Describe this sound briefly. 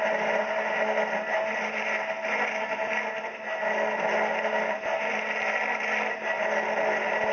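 CNC router spindle running with an end mill cutting a wooden cylinder as the rotary fourth axis turns it: a steady whine over a continuous cutting noise.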